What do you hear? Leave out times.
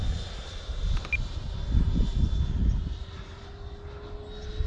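Freewing Avanti S RC jet's 80 mm electric ducted fan, driven by a 3658 1920Kv inrunner motor, whining steadily in flight.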